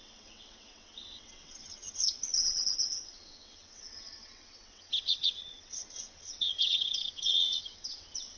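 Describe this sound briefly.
Small garden songbirds singing.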